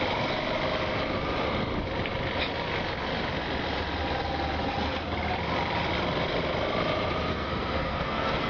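Yamaha Factor 150's single-cylinder engine running steadily while the motorcycle is ridden over a cobblestone street, mixed with steady wind and road noise.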